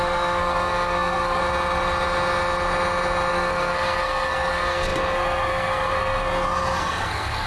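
Electric heat gun running: a steady fan whine with a rush of blown air, cutting off about six and a half seconds in.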